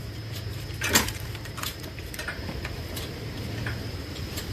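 Engine hoist being pumped to lift an engine out: light metallic clicks and clanks about once a second, with a sharper clunk about a second in, over a steady low hum.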